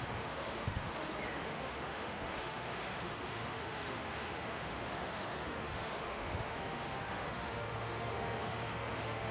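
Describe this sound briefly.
Insects, crickets among them, keep up a steady high trilling with a fainter chirp repeating at an even pace.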